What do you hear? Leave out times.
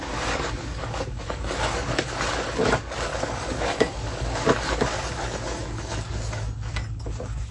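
Rustling and scraping of a fabric foldable backpack being folded up and stuffed back into its zip pouch by hand, with small irregular clicks and crinkles.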